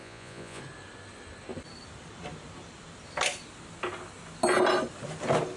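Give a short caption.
Hand tools and metal parts clinking and clanking against an old portable generator's steel frame and panels as it is worked on.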